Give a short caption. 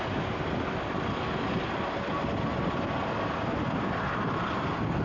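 Boeing 777-300ER's GE90 turbofans at low taxi power as the jet rolls along the taxiway: a steady jet rumble and hiss with a faint whine.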